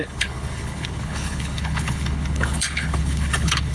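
A few light metallic clicks and clinks as an adjustable wrench is fitted to a boat hull's drain plug, over a steady low hum.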